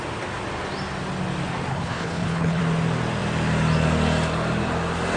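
A motor vehicle's engine running close by, growing louder through the middle and rising in pitch near the end, over steady street traffic noise.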